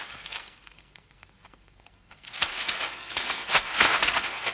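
Paper dummies on light frames being smashed apart by blows, with the crackle and tear of paper and the snap of the frames. There is one burst at the start, then after a quieter second a run of rapid crackling strikes.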